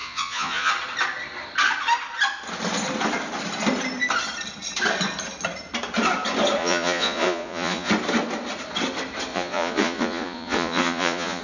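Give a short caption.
Dense, harsh scraping and clanking of objects worked by hand inside a large old brass pot, full of sharp clicks.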